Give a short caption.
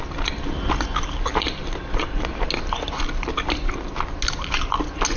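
Close-up biting and chewing of hard frozen purple balls: a continuous run of sharp, irregular crunches and crackles as the frozen shell breaks up in the mouth.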